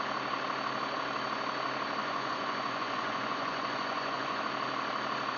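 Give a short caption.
Crane engine running steadily at idle, an even mechanical drone with a faint steady high whine over it.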